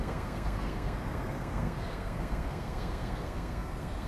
Waldstadt II, Potsdam, Deutschland - Parkplatz
im Hauseingang Saarmunder Str. 60c
Potsdam, Germany, 14 January 2013, 08:15